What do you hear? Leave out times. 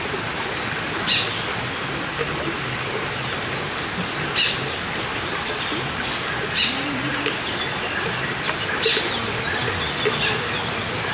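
Outdoor ambience: insects keep up a steady, high-pitched drone.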